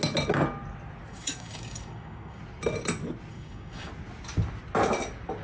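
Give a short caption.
A stainless mesh strainer clinking and rattling against a ceramic plate as fried garlic is knocked out of it.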